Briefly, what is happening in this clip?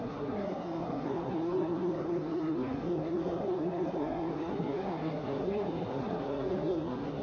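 DFW SkyLink automated people mover car running along its guideway, heard from inside the car. Over a steady running noise.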